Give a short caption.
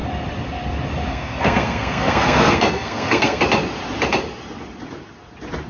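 Level-crossing warning bell dinging steadily.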